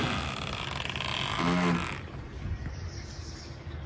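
Studio-shed door being opened and pushed through: a creak falling in pitch, a rustling scrape for about two seconds, and a short low groan near the end of it.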